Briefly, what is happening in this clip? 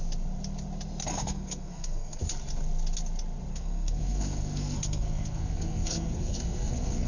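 Car interior while driving: steady engine and road rumble.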